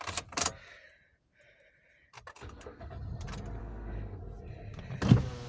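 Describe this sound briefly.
A few clicks and knocks in a car cabin.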